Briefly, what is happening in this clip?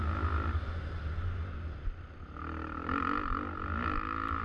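Enduro motorcycle engine revving up and down over rough ground, heard from a helmet camera, with clattering knocks from the bike over bumps.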